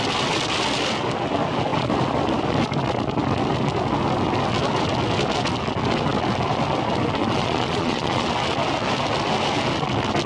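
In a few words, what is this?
motorboat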